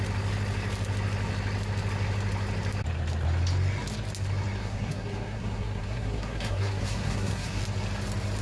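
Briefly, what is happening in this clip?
1973 Lincoln arc welder running with a steady low hum that shifts in pitch a few times as the weld goes on, with the crackle of the welding arc at times.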